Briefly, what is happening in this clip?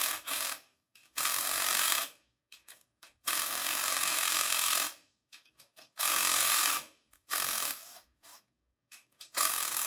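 Handheld cordless drill/driver running in about seven short bursts, starting and stopping as it turns bolts at the front of an iron engine block, with small clicks between the bursts.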